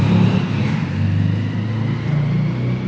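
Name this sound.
rumble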